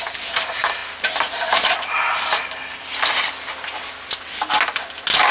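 Chimney inspection camera and its push rod scraping and rubbing irregularly against the creosote-coated brick walls of a fireplace flue as it is fed down the chimney, in uneven bursts for about three and a half seconds.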